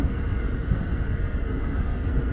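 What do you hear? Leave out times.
JR West 223-series electric train heard from inside the carriage while running.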